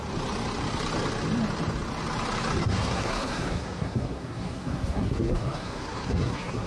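Crowd bustle outdoors: indistinct murmuring voices and shuffling of a small crowd moving about, with a short thump about two and a half seconds in.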